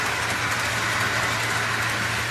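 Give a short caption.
HO scale model train running along the layout's track.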